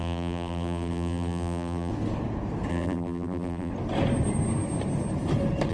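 Meitetsu 3300-series electric train standing at the platform after stopping, with a steady mechanical hum. About four seconds in there is a sudden hiss of air as its doors open, and brief short tones follow near the end.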